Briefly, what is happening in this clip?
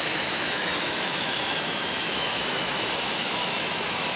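Boeing F/A-18 Hornet jet engines running on the ramp: a steady roar with high whines that rise and fall in pitch as the engines spool.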